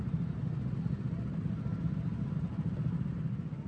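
Go-kart engines running on the track, a steady low drone without changes in pitch.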